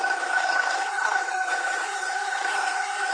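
Fingernails picking and scraping hardened windshield-repair resin off the glass: a few small clicks and a scratchy rustle about half a second in, over a steady high-pitched hum.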